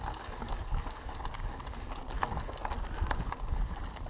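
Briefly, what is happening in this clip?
Mountain bike climbing a dirt forest trail: tyres crunching over packed dirt and small stones, with frequent small clicks and rattles from the bike over a low, uneven rumble.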